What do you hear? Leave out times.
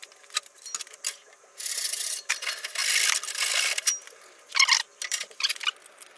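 Thin wooden strips scraping and rubbing against a plywood boat's gunwale as they are slid and fitted by hand. The sound comes as short, irregular scrapes with a few squeaks and light knocks.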